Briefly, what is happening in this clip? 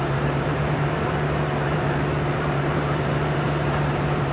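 Diesel semi-truck idling: a steady low drone with an even hum.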